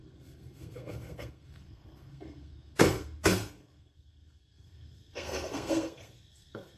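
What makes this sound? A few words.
knife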